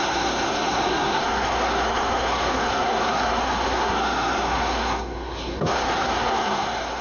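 Craft heat gun blowing steadily, a rushing air noise with a faint motor whine. The noise drops about five seconds in, there is a sharp click about five and a half seconds in, and the noise then dies away near the end.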